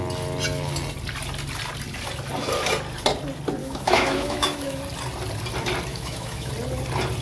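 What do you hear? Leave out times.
Dishes being washed by hand: running water splashing.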